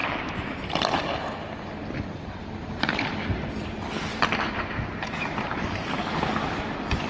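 Hockey skate blades scraping and carving on the ice in several hissing strokes, with a few sharp clacks of sticks hitting the puck.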